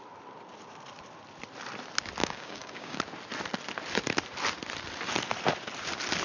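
Footsteps pushing through dry forest undergrowth, with twigs snapping and grass and brush rustling. It starts faint, then from about one and a half seconds in becomes a busy run of sharp crackles.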